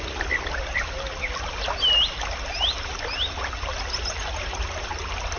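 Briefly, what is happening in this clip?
Birdsong.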